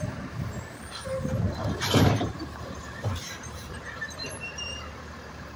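Automated side-loader garbage truck running, its engine and hydraulic arm working as the arm lifts a trash cart to dump it. A loud burst of noise about two seconds in stands out over the steady low rumble.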